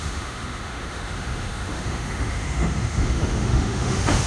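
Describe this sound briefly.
An R68 subway train pulls out of an elevated station and runs away down the track.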